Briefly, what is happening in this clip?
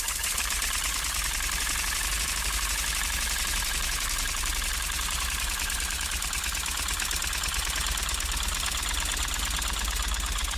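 3D-printed plastic oscillating-cylinder (wobbler) model engine running on compressed air from a tank.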